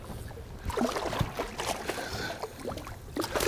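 Water splashing and sloshing against a boat's side as a hand works a hooked salmon at the surface to release it, in irregular splashes, the loudest about a second in and near the end.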